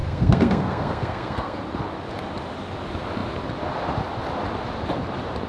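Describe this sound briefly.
Steady rushing noise of wind on the microphone while walking.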